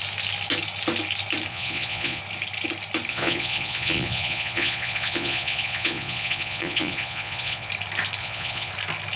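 Chironji (charoli) seeds frying in desi ghee in a kadhai: a steady sizzle with fine crackling, while a steel ladle stirs and scrapes the pan about twice a second.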